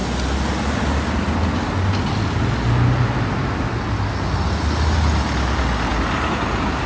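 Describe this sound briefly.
Road traffic.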